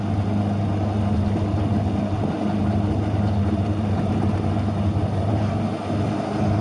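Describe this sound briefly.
Motorcycle engine running steadily while riding, its pitch shifting a few times with speed, over a constant rush of wind and road noise on the bike-mounted camera.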